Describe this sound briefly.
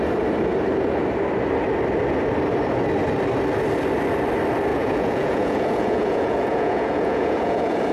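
Renfe Cercanías 450-series double-deck electric train running past through an underground station: a steady, loud rolling rumble with an electric whine from its motors.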